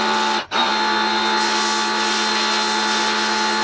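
Teande electric pressure washer running under load, feeding a foam cannon: a steady motor hum with a fast, even pulsing from the pump and a hiss of spray over it. The sound drops out for an instant under a second in, then carries on unchanged.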